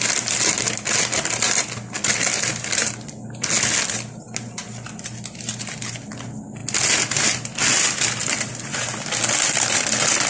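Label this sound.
plastic packaging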